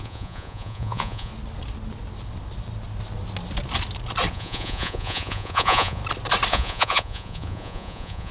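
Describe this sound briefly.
Hand work on an engine bay: gloves and rags rubbing and scraping around the oil filter housing, with scattered light knocks.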